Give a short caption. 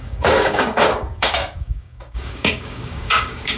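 Tin snips and pliers cutting and working ceiling electrical wires: a series of sharp metal clicks and clacks, about eight, spaced irregularly.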